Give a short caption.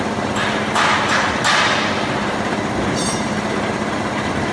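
MIC-18-1 rotary can filling and seaming machine running, with steady mechanical noise.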